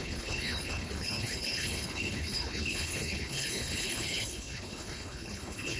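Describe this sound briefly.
Freight train of CSX coal gondolas rolling past close by: a steady low rumble of wheels on rail, with faint high-pitched wheel squeal coming and going.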